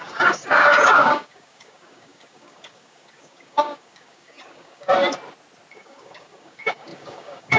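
Near quiet, with a few faint, irregularly spaced clicks and short scuffs; the longest scuff comes about half a second in.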